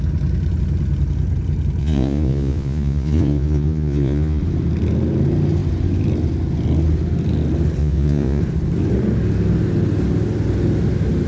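ATV engine running steadily under load while wading through deep water, with water splashing and washing around the machine.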